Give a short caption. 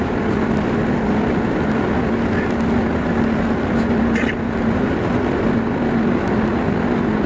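Car driving along a road, heard from inside the cabin: steady engine hum and road noise, with a few short, faint squeaks now and then.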